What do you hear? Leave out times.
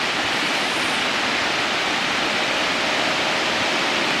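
Ocean surf on a sandy beach, heard as a steady, even wash of noise with no single wave crash standing out.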